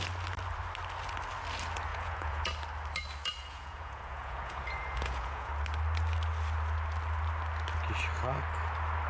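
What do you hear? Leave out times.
Digging in leaf-littered forest soil with a spade.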